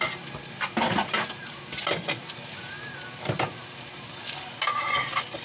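Hotdogs sizzling in a frying pan, with several sharp clinks and knocks of dishes and utensils being handled.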